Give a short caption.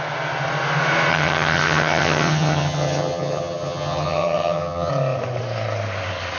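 Rally car engine revving hard as the car drives past. The pitch drops and climbs several times through gear changes and lifts.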